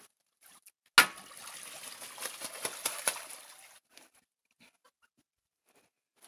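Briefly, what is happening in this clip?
Domestic geese bathing in a shallow pond: a goose splashing water with its wings.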